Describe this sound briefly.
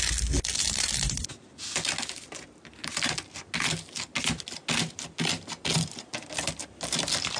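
Hands squeezing, pressing and pulling apart slime and squishy toys, one short clip after another: crackling, crinkling and tearing noises in irregular bursts.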